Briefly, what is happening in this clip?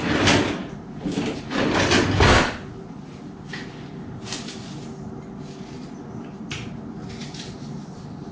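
A kitchen drawer slid open and rummaged through.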